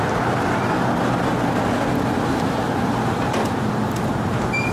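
Steady rumbling noise like road traffic, with one brief knock about three and a half seconds in.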